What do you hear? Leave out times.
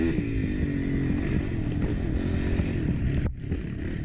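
Sport quad's engine running hard on a rough trail, close to the onboard camera, its revs rising and falling with the throttle.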